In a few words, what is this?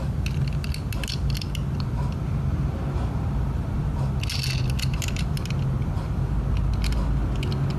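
model car handling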